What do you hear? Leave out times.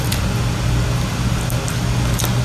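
Close-up handling of cucumber slices and scotch tape on cardboard: scattered small clicks and crinkles, over a steady low hum.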